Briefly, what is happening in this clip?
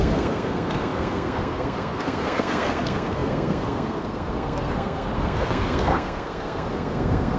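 Surf water sloshing and lapping around a wading angler's body, with wind buffeting the microphone; the wash swells and eases a few times.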